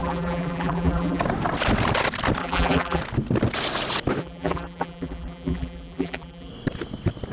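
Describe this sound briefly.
Clatter and handling noise from food prep.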